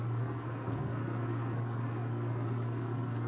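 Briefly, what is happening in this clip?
Car interior at steady motorway cruise: a low, constant engine drone under road and wind noise.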